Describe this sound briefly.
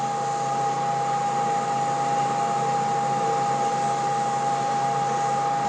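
Powermatic table saw running with a steady whine and hum while a thin board is fed along the rip fence.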